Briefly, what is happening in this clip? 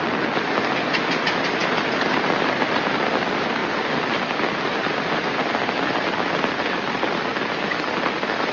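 Steady rain falling on plants, roofs and wet paths.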